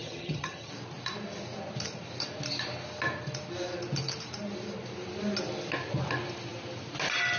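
Rolling pin rolling luchi (maida puri) dough out thin on a counter: a soft low rumble with scattered light clicks and taps, then a louder clatter about seven seconds in.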